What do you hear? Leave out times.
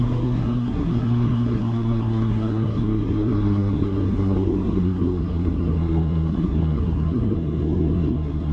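A vehicle engine running steadily at cruising speed, its pitch drifting slowly up and down, over constant road and wind noise.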